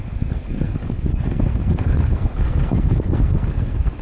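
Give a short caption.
Wind buffeting the rider's camera microphone, mixed with the low rumble and irregular knocks of a mountain bike's tyres and frame rolling down a rough dirt and rock trail.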